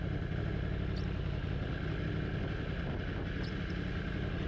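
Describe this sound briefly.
Yamaha sport bike's engine running steadily at low revs in first gear as the bike creeps along and rolls to a stop.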